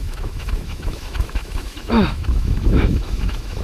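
Wind buffeting the microphone, with the swish and crunch of steps through dry, snow-dusted grass. About two seconds in, a short voice-like call falls in pitch.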